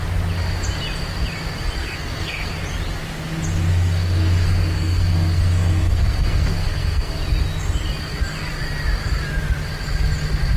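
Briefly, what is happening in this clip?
Rural outdoor ambience.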